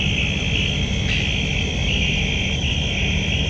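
Night chorus of crickets: a high, steady chirring that pulses in repeated bursts of roughly half a second each.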